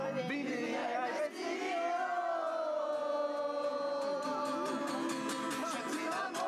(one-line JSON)
{"title": "Štós, Slovakia - Slovenska Utopia", "date": "2011-06-26 01:26:00", "description": "Glimpses of a seemingly utopian society: Slovaks and Roma spontaneously jamming and singing Czechoslovak pop classics, right on the main square of the eastern Slovak village of Štós during the project Kinobus 2011.", "latitude": "48.71", "longitude": "20.79", "altitude": "451", "timezone": "Europe/Bratislava"}